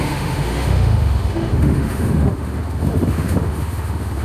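Small motor scooter engines running steadily as the riders go along a rough, rocky dirt track.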